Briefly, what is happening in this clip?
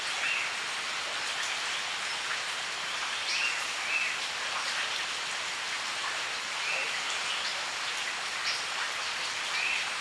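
Steady rain falling on leaves, with occasional sharp drip ticks.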